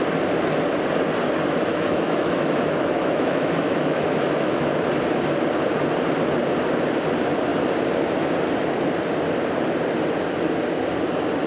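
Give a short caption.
Montreal metro MR-73 rubber-tyred train running through the tunnel, heard from inside the car: a loud, steady running noise of tyres and motors.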